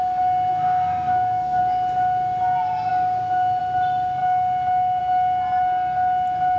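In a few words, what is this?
level crossing bell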